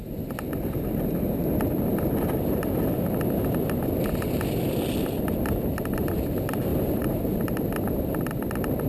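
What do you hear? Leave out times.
ATV running through deep snow.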